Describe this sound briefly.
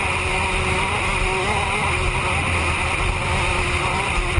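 Dirt bike engine running under way, its pitch climbing and falling as the throttle is opened and eased off, with a few brief drops where the throttle is cut.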